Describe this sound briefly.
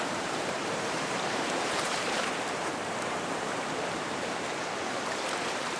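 Shallow sea surf washing in a steady rush, with water splashing around a person's legs as he wades through the small breaking waves.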